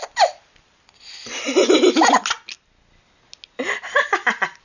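Young baby laughing in three short bouts of giggles, each a quick run of pulses, with brief pauses between.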